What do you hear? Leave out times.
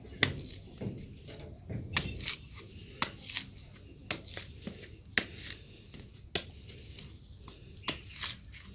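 A machete blade striking into a coconut's fibrous husk, husking it by hand.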